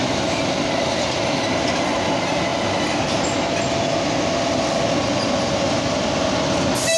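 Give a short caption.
ChS4 electric locomotives moving a passenger train past at low speed.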